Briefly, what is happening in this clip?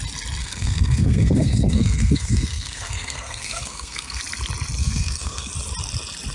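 Garden hose running tap water into a plastic tub of crushed acorns: a steady trickle as the tub fills to submerge the acorns for soaking out their tannins.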